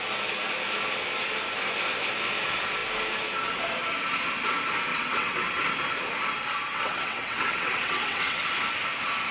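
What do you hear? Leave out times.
Steady whirring machine noise, like a motor running without a break, with a few faint tones that slowly waver up and down.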